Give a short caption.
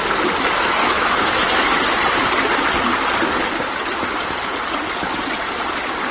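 Water running and splashing steadily, as from a small rock waterfall in a garden.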